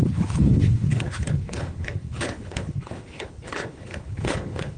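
A low rumble of camera handling noise at the start, then a run of light, irregular clicks and taps.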